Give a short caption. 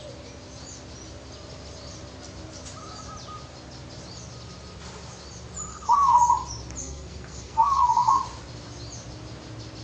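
Zebra dove (perkutut) cooing.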